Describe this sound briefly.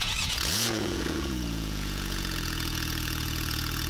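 Porsche 991.2 Carrera 4S twin-turbo flat-six revved through an Fi Exhaust valvetronic catback. Quick throttle blips rise and fall in pitch.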